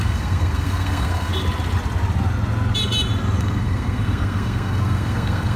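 Tuk-tuk's small engine running steadily, heard from inside the open cabin while riding through traffic. A short high-pitched horn toot of two quick beeps comes about three seconds in.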